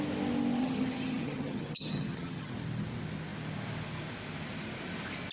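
Lovebird giving two short, sharp, high-pitched shrieks, about three and a half seconds apart, the second louder, over a steady low hum like a nearby engine.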